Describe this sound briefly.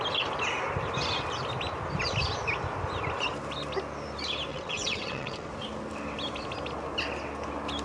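Small garden songbirds chirping and calling, many short high calls scattered throughout, over a steady faint background noise.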